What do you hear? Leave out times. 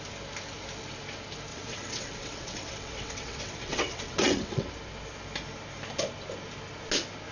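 Handling sounds from a can of chicken bouillon powder and its spoon: a few sharp clinks and knocks, including a quick run of three, over a steady background hum.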